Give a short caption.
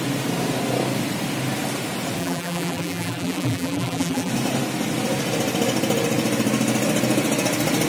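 Traffic driving through a flooded street: motorcycle and small-van engines running close by with a rough, rattling note, over a steady hiss of water.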